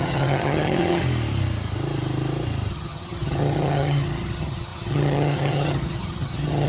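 Off-road motorcycle engine revving up and down under the throttle, its pitch surging and dropping about five times. This fits riding a steep, rough climb.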